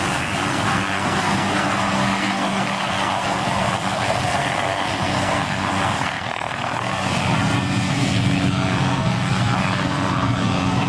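MD 500 light turbine helicopter lifting off and flying away, its engine and rotor running steadily with a brief dip in loudness about six and a half seconds in.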